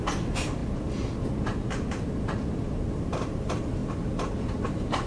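Scattered light clicks and taps at an uneven pace over a steady low classroom room hum.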